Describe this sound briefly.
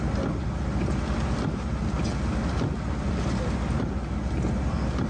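Strong storm wind and heavy rain, with a steady low rumble of wind buffeting the microphone.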